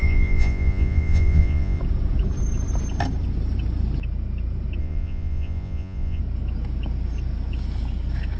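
Steady low rumble of a vehicle engine running, with a faint, evenly spaced ticking of about two ticks a second and a brief thin tone early on.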